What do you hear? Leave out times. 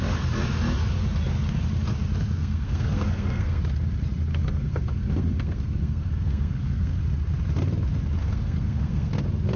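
Can-Am ATV engines: one idles steadily close by, while others rev up several times as they crawl over rocks and mud, with some clattering.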